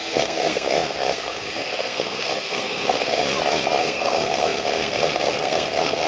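Electric hand mixer running steadily, its beaters whipping a thick hot chocolate mixture in a plastic bowl.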